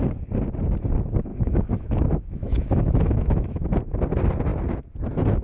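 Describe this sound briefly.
Strong wind buffeting an action camera's microphone: a loud, gusting rumble that rises and falls throughout.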